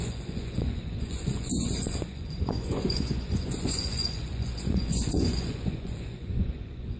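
A small bell jingling in short bursts several times as a kitten pounces and plays with a wand toy on carpet, with soft bumps and rustles; the loudest jingles come about one and a half seconds in and again about five seconds in.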